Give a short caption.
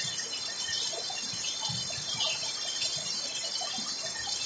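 Heavy rain falling steadily: a dense hiss with many separate drops splashing and tapping close by.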